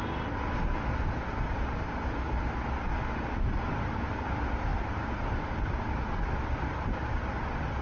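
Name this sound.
background noise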